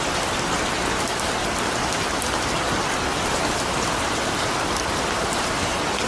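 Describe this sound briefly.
Steady rainfall: an even hiss of rain with scattered drop ticks, unchanging throughout.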